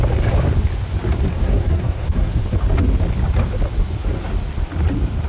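Strong gusting wind buffeting the microphone as a low rumble, over choppy river water splashing against the boat, with a few light knocks.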